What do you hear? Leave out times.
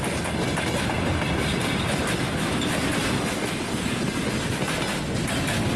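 Freight train wagons rolling past close by: a steady rumble with a continual clatter of wheels on the rails.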